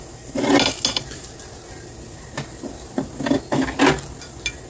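Scattered clinks and scrapes of a metal fork against an air fryer oven's wire mesh rack as cooked steak is lifted onto a plate, a handful of short knocks with quiet gaps between.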